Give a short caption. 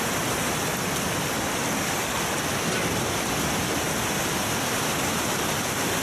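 Steady rushing of strong wind across the microphone, mixed with choppy lake water.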